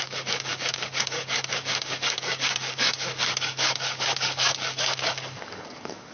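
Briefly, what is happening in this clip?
Hand pruning saw cutting through a woody branch, with rapid back-and-forth strokes.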